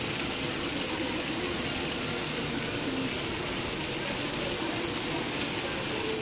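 Heavy rain pouring steadily on a street and rooftops, an even, unbroken hiss.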